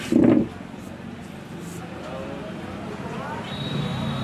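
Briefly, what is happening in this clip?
Indistinct voices of people talking in the background.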